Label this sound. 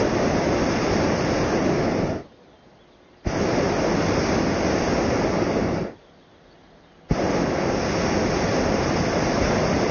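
balloon burner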